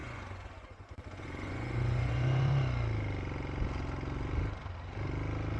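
200cc motorcycle engine pulling away under way, its revs climbing to a peak about two and a half seconds in and then dropping back.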